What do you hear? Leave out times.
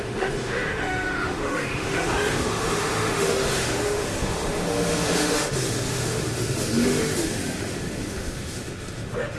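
Several IMCA stock car engines running steadily at low revs as the cars roll slowly around the dirt track, with voices faintly over them.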